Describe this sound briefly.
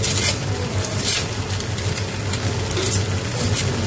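Tomato sauce spluttering in a pan over low heat, with irregular sharp pops and crackles.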